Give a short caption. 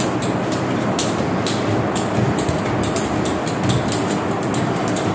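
A speed skipping rope being turned fast, giving a rapid, even run of light ticks as it strikes the floor over a steady hiss.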